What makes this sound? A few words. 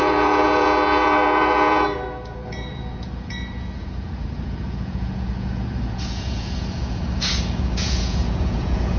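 freight train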